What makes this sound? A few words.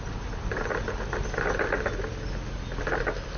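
bus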